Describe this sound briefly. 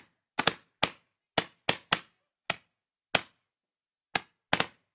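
Roman candles firing, a string of sharp pops.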